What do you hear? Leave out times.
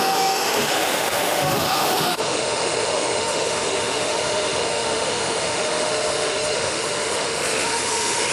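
Dyson ball upright vacuum cleaner running steadily on carpet.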